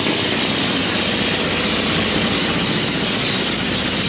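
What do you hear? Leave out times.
Small boat engine running steadily at a constant speed, loud and unchanging.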